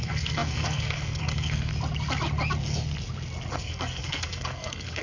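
Waterfowl calling: many short calls, several a second, over a steady low rumble that eases a little past halfway.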